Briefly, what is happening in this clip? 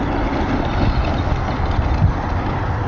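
Radio-controlled short-course truck's motor whining up and down with the throttle as it drives over gravel, under loud, steady wind rumble on the microphone.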